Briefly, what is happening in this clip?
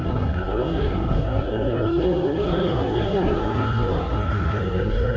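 Micro sprint car's motorcycle engine heard on board at racing speed.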